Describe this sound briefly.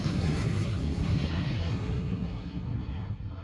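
Boeing 737 airliner's twin jet engines at full takeoff power as it accelerates down the runway and lifts off.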